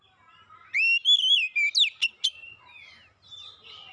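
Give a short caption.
A male Oriental magpie-robin singing.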